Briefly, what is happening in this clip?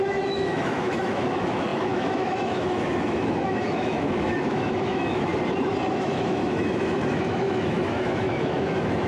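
Double-stack intermodal container well cars and trailer flatcars rolling past, a steady, loud clatter and rumble of steel wheels on rail.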